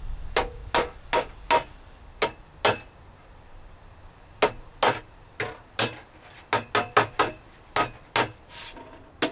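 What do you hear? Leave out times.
A hammer striking a rolled sheet-metal pipe held over a stake, in quick irregular runs of sharp blows with short pauses.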